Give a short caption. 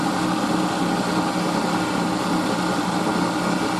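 Milling machine running, its 6 mm high-speed-steel end mill cutting a slot through thin-walled steel box section: a steady, unbroken machine hum.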